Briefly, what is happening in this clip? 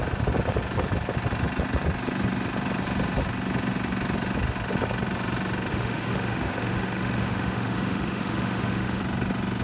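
Fishing boat's engine running steadily at a constant low pitch while the net is hauled, with occasional faint knocks from the net gear.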